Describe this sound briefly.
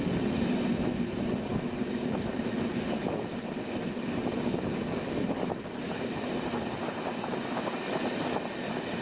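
Passenger train rolling along, heard from an open carriage window: wheels clattering over rail joints under a steady low hum.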